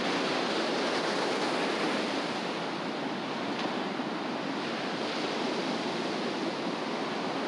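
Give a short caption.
Ocean surf washing in steadily.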